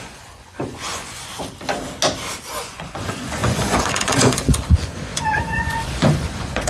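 Metal swing-bar door guard and door lock clicking and knocking as a door is unlocked and opened, with the loudest knock just past halfway. A cat meows briefly soon after.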